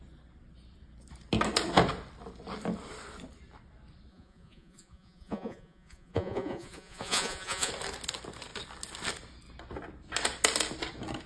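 Plastic Lego pieces being rummaged through and handled, a mix of crinkly rustling and small clicks of bricks, in several bursts with the longest stretch in the middle.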